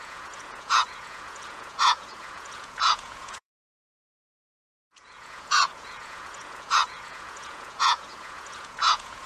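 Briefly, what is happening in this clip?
Egyptian goose calling.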